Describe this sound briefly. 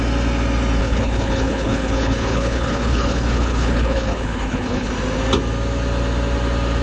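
Diesel engine of heavy earthmoving machinery running steadily.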